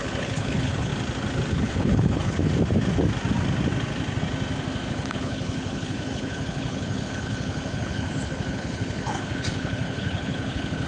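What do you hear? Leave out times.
Motorcycle engine running steadily at low riding speed, with road and traffic noise.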